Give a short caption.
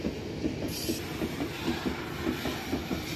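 Train passing close by: the steady rumble of railcar wheels on the rails with a regular, rhythmic clickety-clack of wheels striking the rail joints.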